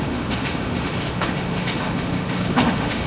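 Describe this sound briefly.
A few faint, sharp clicks over a low steady hum.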